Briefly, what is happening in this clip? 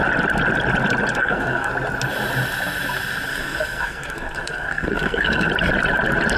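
Scuba diver breathing through a regulator underwater.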